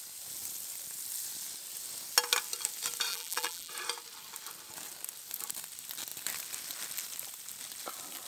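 Butter melting and sizzling in a small non-stick frying pan over a campfire, a steady hiss. A cluster of sharp clicks and taps comes about two and a half to four seconds in.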